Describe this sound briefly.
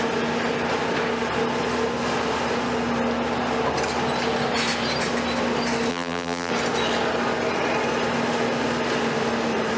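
Demolition excavators' diesel engines and hydraulics running with a steady droning hum, with occasional knocks and crunches of concrete being broken.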